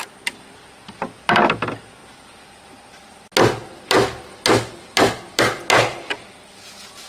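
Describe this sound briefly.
Hammer blows on wood.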